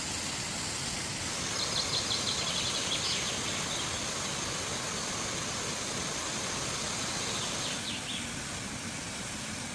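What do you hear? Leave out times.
Steady rushing noise of falling water and boiling, with small birds chirping a few times over it.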